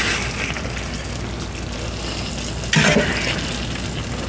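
Mostly near silence, with a faint sizzle of ground beef, onions and peppers frying in a cast-iron skillet and one short scrape of a metal spatula against the pan about three seconds in.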